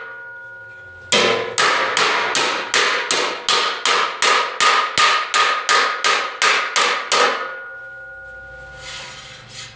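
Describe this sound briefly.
Hammer blows on a steel checker plate clamped in a vise, bending its edge over.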